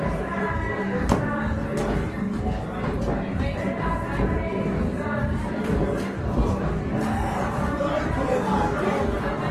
berlin, weichselstraße: bar - the city, the country & me: bar
at kachellounge (= tile lounge) bar, on the wooden stairs leading to the basement of the bar, partying guests
the city, the country & me: april 17, 2011
Berlin, Germany, 17 April, ~00:00